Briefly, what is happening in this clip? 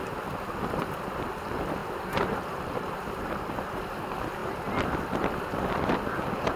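Wind rushing over the microphone of a camera riding along in a road bike race: a steady rushing noise with a few sharp clicks.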